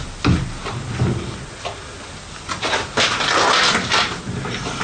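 Metal clicks and clunks from a lathe tool post being unlocked, swung round and re-clamped, with a louder run of metallic rattling and scraping about three seconds in.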